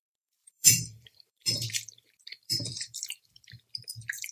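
A person chewing a mouthful of pasta: faint, wet chewing sounds coming about once a second.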